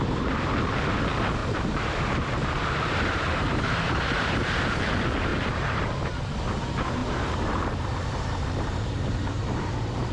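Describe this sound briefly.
Kawasaki Z900RS's 948 cc inline-four with its 4-into-1 exhaust running at speed, under heavy wind rush on the microphone.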